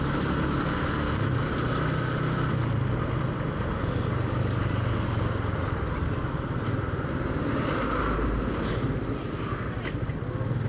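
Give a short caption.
Yamaha Vixion motorcycle's single-cylinder four-stroke engine running steadily while under way, mixed with wind and road noise.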